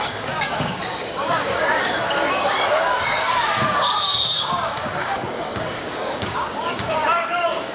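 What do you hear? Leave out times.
Live basketball game sound in an echoing gym: the ball bouncing on the hardwood court, sneakers squeaking, and a steady din of crowd voices and shouts.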